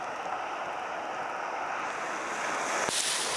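Surf washing in the shallows, heard close at water level as a steady rushing hiss. About two and a half seconds in, a breaking wave reaches the microphone and the hiss turns suddenly louder and brighter.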